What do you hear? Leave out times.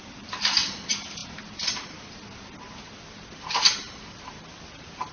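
A scatter of short rustles and clicks, about seven of them.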